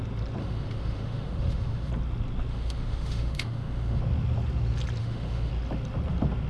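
Steady low rumble of wind and water around a kayak on open water, with a few light clicks and ticks in the middle.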